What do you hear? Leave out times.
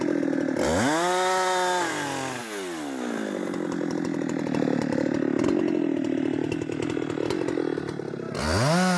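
Husqvarna 390 XP two-stroke chainsaw cutting up a felled teak tree.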